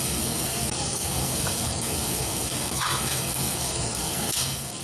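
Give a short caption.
Diced vegetables, mostly green bell pepper, sizzling in a nonstick skillet.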